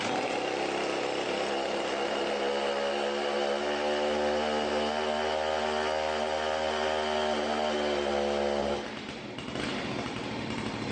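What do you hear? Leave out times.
Stihl MS390 two-stroke chainsaw engine running rough.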